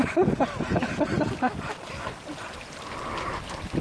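Water and mud sloshing around the legs of people wading through a flooded rice paddy. A few short spoken words come in the first second and a half.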